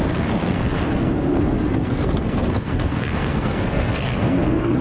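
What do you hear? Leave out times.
Racing enduro motorcycle engine heard from an onboard camera on the bike, running hard at race pace, its note rising and falling over and over as the rider works the throttle.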